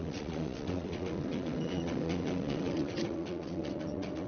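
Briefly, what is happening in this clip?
Cabin sound of a moving trolleybus.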